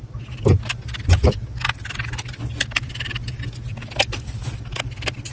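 Small screwdriver working out the screws that hold an Android TV box's circuit board: scattered light metal clicks and ticks, with a few soft knocks from the box being handled, the strongest about a second in.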